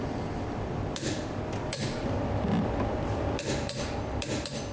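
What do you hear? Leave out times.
Click-type torque wrench clicking as the wheel bolts of a BMW E28 M535i are tightened to torque: about ten sharp clicks, spaced irregularly, some in quick pairs.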